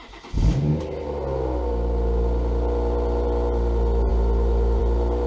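A car engine starting: it catches with a short rev flare about half a second in, then settles into a steady idle.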